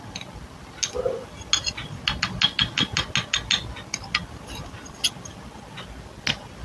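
Pieces of edible clay snapping and crumbling between the fingers: a fast run of sharp, crisp cracks, about six a second, in the middle, then a few scattered snaps and one louder crack near the end. The crisp snapping is the sign of brittle, crunchy clay.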